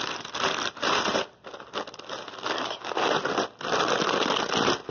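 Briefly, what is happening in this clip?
Clear plastic poly bag crinkling and rustling in irregular bursts, with a few sharper crackles, as a plush toy inside it is handled.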